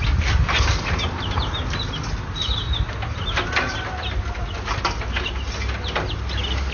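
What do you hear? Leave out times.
Quail and a baby chick in a wire-mesh cage: many short, high chirps go on throughout, with a few sharp clicks among them.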